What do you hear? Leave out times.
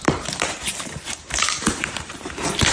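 Cardboard shipping box being torn open and handled, with irregular rips, scrapes and crinkling and a few sharp clicks.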